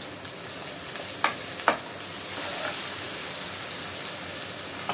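Sliced onions sizzling steadily in hot oil in an aluminium pot, fried with salt so they soften quickly. A steel spoon stirs them, with two sharp knocks of metal on the pan about one and a half seconds in.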